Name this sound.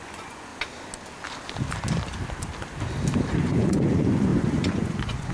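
wind noise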